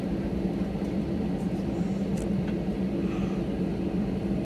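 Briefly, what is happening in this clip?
Cabin noise of an Airbus A320-214 taxiing on its CFM56 engines at idle: a steady low hum with a couple of steady tones underneath, not rising at all.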